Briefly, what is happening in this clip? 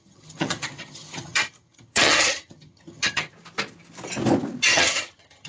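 Metal tool striking and prying at steel formwork clamps, irregular groups of sharp clanging knocks and metal clatter as the clamps are knocked loose for formwork removal.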